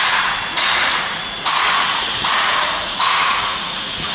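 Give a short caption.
Stick-welding arc crackling and hissing steadily, with many small pops, as a 7018 electrode is run around a steel chilled-water pipe flange.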